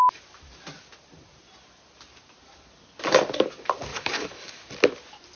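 A brief, loud 1 kHz test-tone beep, the tone that goes with TV colour bars, cut off after about a third of a second. Then a quiet room, with a burst of rustling about three seconds in and a sharp click a second or so later, as a handbag is handled.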